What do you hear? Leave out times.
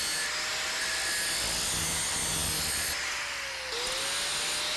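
DeWalt angle grinder with a grinding wheel running against steel plate, cleaning the plate's face and bevel, with a steady motor whine under the grinding noise.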